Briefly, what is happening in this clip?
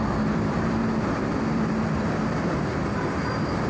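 A truck engine idles with a steady low drone.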